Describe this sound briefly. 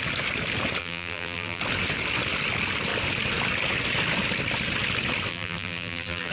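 Shallow water sloshing and splashing steadily around men wading waist-deep while they work a bamboo fence fish trap, with many small quick splashes throughout.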